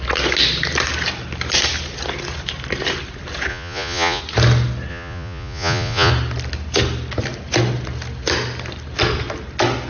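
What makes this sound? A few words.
slime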